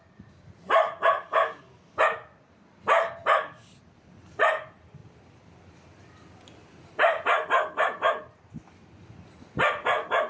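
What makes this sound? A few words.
dog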